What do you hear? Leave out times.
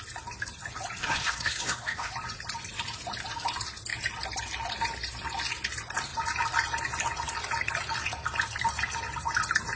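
Kitchen tap running, the water splashing and dripping onto hands and into a steel sink.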